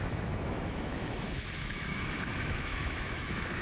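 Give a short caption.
MetroboardX electric skateboard rolling on its air-filled off-road tyres over a gravel trail: a steady rumble mixed with heavy wind noise on the microphone, and a faint steady high whine throughout.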